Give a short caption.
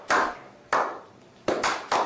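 A small group of people clapping.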